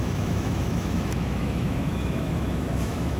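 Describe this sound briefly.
Several high-speed roll die-cutting machines for paper cup fans running at once: steady, dense machine noise weighted to the low end, with a few sharp clicks.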